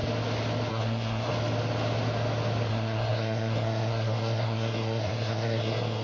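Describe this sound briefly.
Claas Tucano 440 combine harvester running in maize with a steady engine hum.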